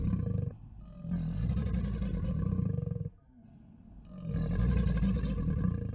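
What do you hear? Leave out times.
Crocodile grunting.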